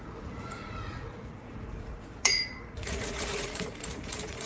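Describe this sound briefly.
Industrial lockstitch sewing machine stitching a dress shirt in several short runs, starting and stopping.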